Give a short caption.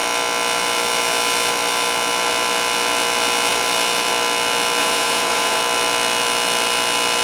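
AC TIG welding arc on aluminium plate: a steady buzz made of many even tones.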